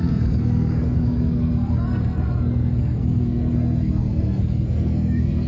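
Several rally car engines idling together, a steady low engine drone with no revving. A faint tone rises and falls briefly about one and a half seconds in.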